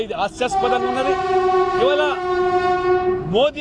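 A vehicle horn held in one long steady blast of about three seconds, sounding over a man's voice.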